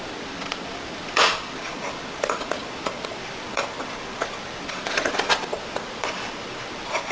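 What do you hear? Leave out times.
A thin metal blade cutting and prying at hard plastic retail packaging, making scattered clicks, scrapes and small cracks of the plastic.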